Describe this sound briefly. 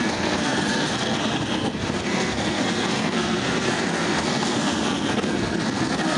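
Covered sliding-wall freight wagons rolling past close by at speed, their wheels making a steady, loud rolling noise on the rails.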